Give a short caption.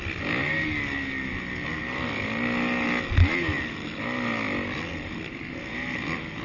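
Motocross bike engine heard from a camera on the bike, revving up and down with the throttle and gear changes while racing, with wind and dirt noise on the microphone. A sharp thump comes late on.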